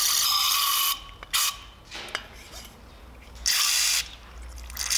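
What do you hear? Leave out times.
About eight short bursts of aerosol cleaner spray hissing into BMW S54 VANOS solenoid valves, each starting and stopping sharply and some carrying a whistling tone, with small clicks between them as the valves are switched open and closed to flush them clean.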